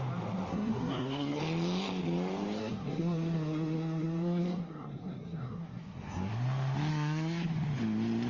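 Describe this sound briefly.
Mitsubishi Lancer Evolution rally car engine revving hard through the gears: its pitch climbs and drops sharply at each gear change, again and again. It grows louder and fainter as the car comes near and moves away through the corners.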